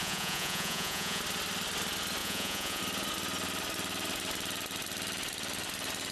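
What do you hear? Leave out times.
LT11/36 garden tractor's engine running steadily as the tractor is driven, at an even pitch and level throughout.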